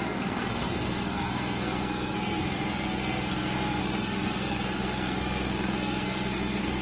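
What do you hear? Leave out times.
Compact tractor engine running steadily as the tractor drives along.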